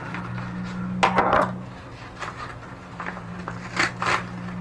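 A plastic parcel bag being handled and cut open with a knife on a tabletop: rustling, with a cluster of sharp clicks and knocks about a second in and another near four seconds, over a steady low hum.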